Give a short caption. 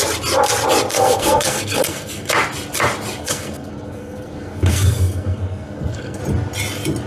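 Kitchen prep sounds: a kitchen knife chopping green onions on a wooden cutting board in runs of quick, even strokes, among knocks and clinks of the board and dishes being handled.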